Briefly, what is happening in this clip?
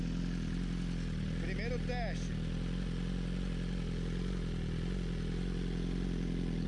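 2020 BMW S1000RR inline-four engine running in neutral through a Jeskap full titanium race exhaust with its dB killer removed, held at steady revs for a static noise measurement.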